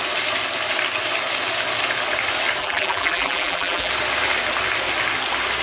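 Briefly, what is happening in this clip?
Marinated chicken leg pieces going into hot ghee and deep-frying.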